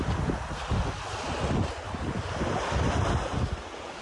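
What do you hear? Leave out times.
Wind buffeting the phone's microphone in uneven gusts, over a steady rush of wind and surf.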